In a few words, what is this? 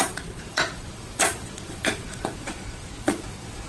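slime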